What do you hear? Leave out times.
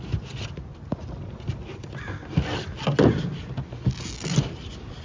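Scattered clicks and knocks of scissors and adhesive tape being cut and handled.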